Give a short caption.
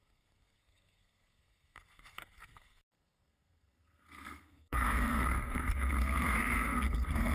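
Near quiet with a few faint sounds.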